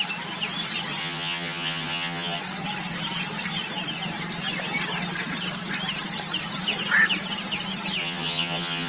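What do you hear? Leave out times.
Chorus of many small birds chirping in quick, high-pitched notes, with a few lower single calls scattered through, over a steady low hum.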